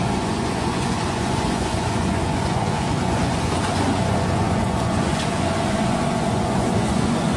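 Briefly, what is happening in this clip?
Mobile concrete mixer-pump machine running steadily: a loud, even mechanical noise from its electric motor and turning mixing drum.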